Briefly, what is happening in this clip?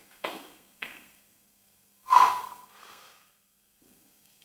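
Weightlifter's sharp breaths and hard exhales while squatting a 110 kg barbell.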